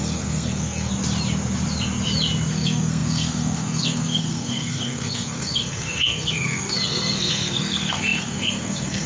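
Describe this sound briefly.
Rural outdoor ambience: a steady high-pitched insect drone.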